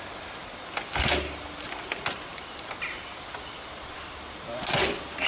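1920s Henderson four-cylinder motorcycle being kick-started: two kicks about four seconds apart, each a sharp clank from the kick-starter and engine. After the first comes a brief low turnover that dies away, and the engine does not catch.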